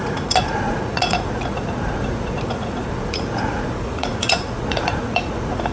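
A few light metallic clicks and clinks, spaced out over quiet, as a meat grinder's cutting blade is worked onto the square nut at the end of the feed screw inside the metal grinder head.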